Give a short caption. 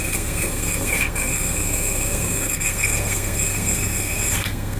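Mini electric screwdriver motor whining as it drives small screws into the crankshaft main-bearing caps of a model V8 engine block.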